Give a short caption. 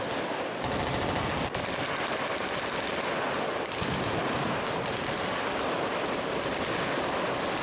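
Several machine guns firing full-auto at once, their long overlapping bursts merging into an unbroken rattle of rapid shots.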